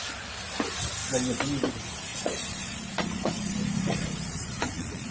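Chicken pieces sizzling in a metal kadai over a wood fire while being stirred, the ladle clinking sharply against the pan about a dozen times at irregular intervals over the steady hiss of frying.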